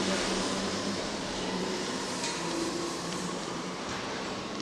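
Heavy machinery at an iron ore hopper running with a loud, steady drone and a low hum, with a few faint clicks over it. It eases off slightly toward the end.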